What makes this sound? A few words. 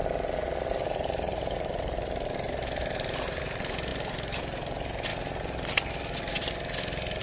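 engine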